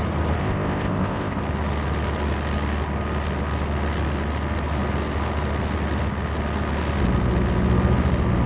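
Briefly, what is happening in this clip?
A light aircraft's piston engine and propeller droning steadily at cruise, heard from inside the cabin.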